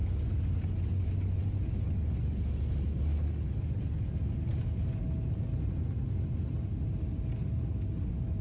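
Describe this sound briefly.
Airliner cabin noise heard from a window seat while the jet taxis: a loud, steady low rumble.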